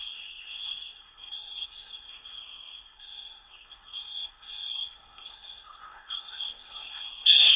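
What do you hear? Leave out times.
Many wild birds calling in a steady outdoor chorus of short, repeated calls.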